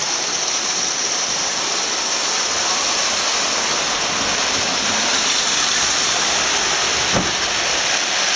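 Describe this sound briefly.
Vintage Marx toy electric trains running on tinplate track: a steady whirring of the motors and rattling of the wheels.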